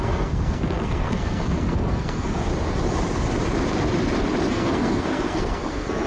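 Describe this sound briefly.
Wind rushing over a chest-mounted action-camera microphone, mixed with the scrape of a Coiler Nirvana alpine snowboard carving groomed snow.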